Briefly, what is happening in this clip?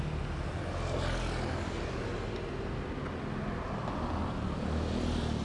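Road traffic: motor vehicles running and passing by, a steady low hum of engines with tyre noise.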